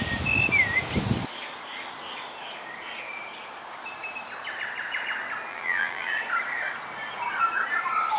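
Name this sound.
birds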